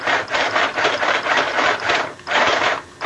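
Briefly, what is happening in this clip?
Small portable sewing machine running in a fast, even stitching rhythm. It stops and starts again a few times.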